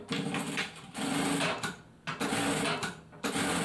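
Siruba DL7200 industrial needle feed lockstitch sewing machine sewing in about four short bursts, stopping and starting again between them.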